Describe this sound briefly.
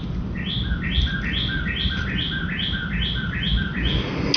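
A bird calling.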